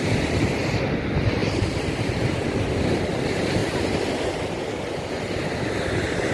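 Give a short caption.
Sea waves breaking and washing over a rocky shore.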